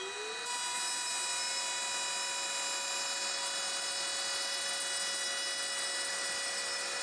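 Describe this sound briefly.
HiKOKI trim router running with a steady high whine, dust shroud and extractor hose attached.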